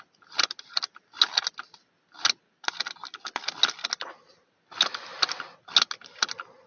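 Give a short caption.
Plastic Happy Meal action figure's gimmick worked over and over by hand.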